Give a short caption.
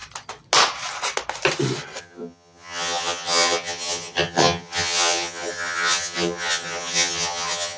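A cardboard box and its packing being opened by hand.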